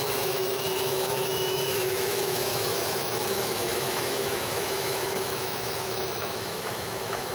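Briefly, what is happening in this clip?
Hexacopter's six brushless motors and 12-inch propellers buzzing steadily in flight.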